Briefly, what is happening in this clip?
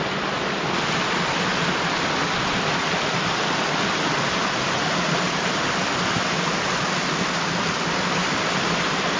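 Small waterfall on a rocky stream.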